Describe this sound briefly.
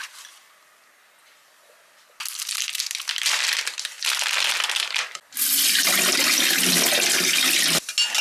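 Kitchen faucet running into a sink in several spurts while perilla leaves are rinsed under it, the water splashing in the basin.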